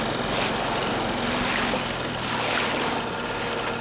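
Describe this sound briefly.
Small dinghy outboard motor running steadily at low speed, with water splashing along the hull and some wind on the microphone.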